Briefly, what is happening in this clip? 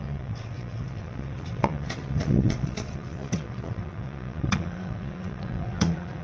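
A large knife chopping a big fish into steaks.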